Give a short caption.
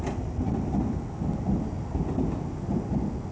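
Enshu Railway electric train pulling away.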